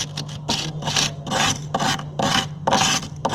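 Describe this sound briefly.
Metal spoon scraping frost off the inside of a deep freezer.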